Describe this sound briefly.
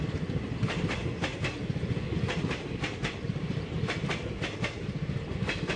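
Blue passenger coaches of a long train rolling past at close range: the wheels click and clatter over the rail joints in a fast, irregular run of knocks over a steady low rumble.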